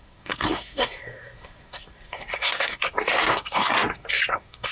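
Paper pages of a large picture book rustling and flapping as they are turned: a short burst about half a second in, then a longer run of crackly rustles in the second half.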